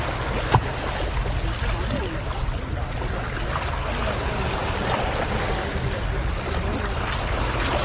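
Steady wind and water noise, with one sharp click a little under half a second in.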